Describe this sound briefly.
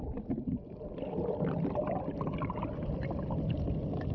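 Sea waves washing in and drawing back.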